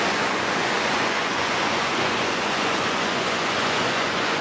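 Large fountain's water spilling over a long concrete ledge into a pool, a steady splashing cascade.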